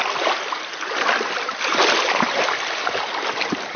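Fast river water rushing steadily over a shallow run, with a spinning reel being cranked to reel in a hooked grayling and a few faint clicks.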